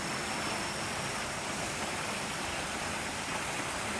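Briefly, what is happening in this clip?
Steady, even rushing noise with no distinct events, and a faint thin high tone that comes and goes.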